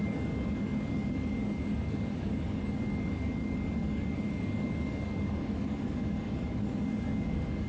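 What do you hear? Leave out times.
Harbour ferry's engines droning steadily, with rushing water from the wash around the hull.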